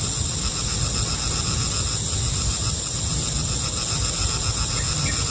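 Steady chorus of insects in the vegetation, several high-pitched buzzing and trilling layers, one of the highest stopping shortly before the end, over a low rumble.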